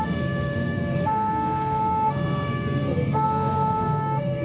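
Fire engine's two-tone siren switching between a high note and a low note about once a second, over the rumble of the truck's engine and tyres, heard from inside the cab.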